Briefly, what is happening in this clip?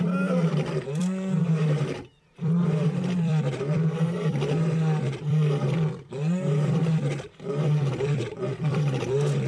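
Male lions roaring together.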